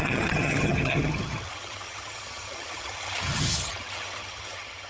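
Wind and water noise outdoors, heavy and rumbling with a few sharp clicks for the first second and a half, then dropping to a faint hiss, with one brief gust or splash about three and a half seconds in.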